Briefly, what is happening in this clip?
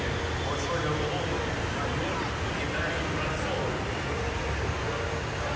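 Tracked armoured vehicles, tanks and self-propelled guns, driving past in a column with steady engine and track noise, mixed with crowd chatter.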